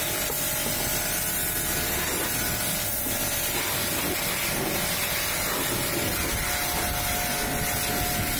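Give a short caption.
Pressure washer jet spraying water onto a vehicle's tyre and wheel arch: a steady hiss of spray and splashing, with a steady hum from the washer running underneath.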